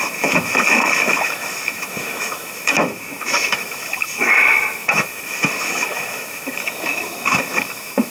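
Water splashing and sloshing around wading legs and a 13-foot ultralight pack canoe as a man clambers into it from shallow water, with scattered sharp knocks against the hull; the loudest knock comes about three seconds in.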